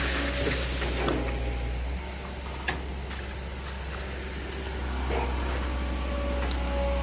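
Diesel engine of a Hitachi EX200 long-arm excavator running with a steady deep hum; it eases off about two seconds in and builds back up about three seconds later.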